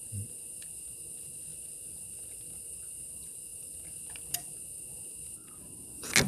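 Steady high-pitched insect chorus. Near the end it is broken by a few sharp knocks and clatter.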